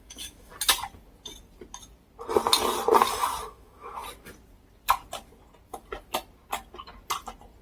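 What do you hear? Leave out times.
Close-up eating sounds.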